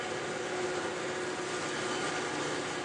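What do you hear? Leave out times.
CSX freight train's diesel locomotives approaching and drawing alongside.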